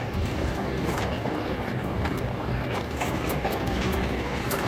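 Sea water washing and lapping against a rocky shore, a steady low wash with a few faint clicks scattered through it.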